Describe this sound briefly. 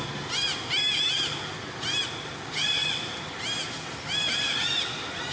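Birds chattering outdoors.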